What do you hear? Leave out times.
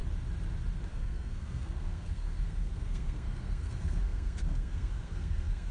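Steady low rumble of a car's road and engine noise, heard from inside the cabin of a moving car through a phone microphone.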